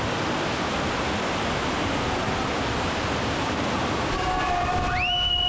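Waterfall crashing steadily into a rock pool, a loud, even rush of water. Near the end a person lets out a long, held yell over it.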